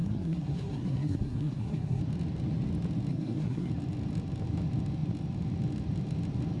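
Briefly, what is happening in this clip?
Boeing jetliner's engines heard from inside the cabin.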